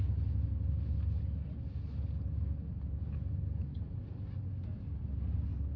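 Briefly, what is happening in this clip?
Double-decker bus heard from the upper deck.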